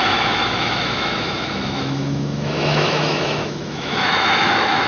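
Slow, deep breathing close to the microphone, held in a yoga pose: one long breath, a short pause a little before three seconds in, then another long breath.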